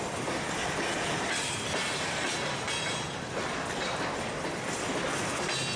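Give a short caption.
Empty covered hopper cars of a freight train rolling past.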